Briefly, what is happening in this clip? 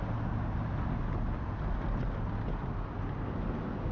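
Steady low rumble of road traffic and moving vehicles.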